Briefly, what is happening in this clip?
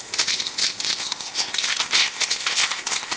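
Foil wrapper of a trading-card pack crinkling and crackling as it is handled and torn open.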